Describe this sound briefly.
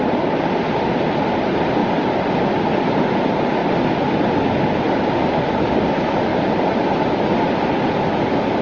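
River water flowing: a steady, unbroken rushing sound, fullest in its lower and middle range.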